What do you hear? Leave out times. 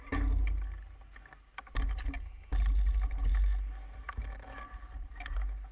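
Wind buffeting the microphone of a handlebar-mounted camera on a bicycle, with the bike knocking and rattling as it rides over rough ground.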